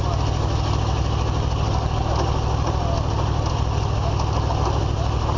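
Steady low rumble of a GMC Suburban driving along a dirt road towing a loaded trailer: engine and road noise.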